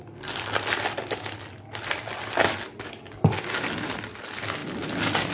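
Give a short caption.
Plastic courier mailer bag crinkling as it is handled and its contents are pulled out.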